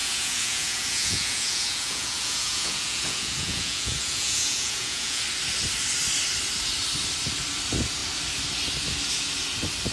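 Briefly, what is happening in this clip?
Heritage steam locomotive 5917 departing, a loud steady hiss of steam that swells now and then, with scattered low knocks from the old carriages' wheels rolling slowly past.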